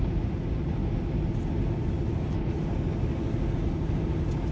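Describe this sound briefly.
Steady road and engine noise heard from inside a moving car, with a constant low hum.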